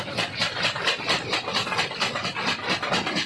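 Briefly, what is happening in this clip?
Stone crusher running with rock being crushed.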